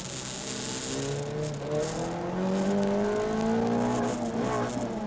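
Peugeot 306 Rallye's four-cylinder engine heard from inside the cabin under hard acceleration, its revs climbing steadily. Near the end the pitch drops with a gear change and starts climbing again.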